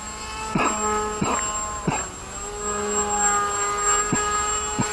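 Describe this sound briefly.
RC plane's motor and propeller humming in the air, swelling and fading with slight shifts in pitch as the plane passes near and away. Several sharp knocks cut through it.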